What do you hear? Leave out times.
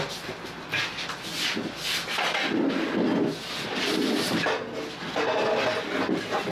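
Household clatter: dishes and utensils knocking and scraping at a kitchen table, with irregular knocks throughout.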